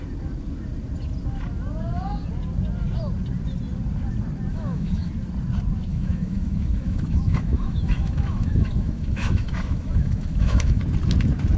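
Hoofbeats of a horse cantering on a sand arena, with a few sharp knocks in the last few seconds as it comes near, over a steady low rumble and faint distant voices.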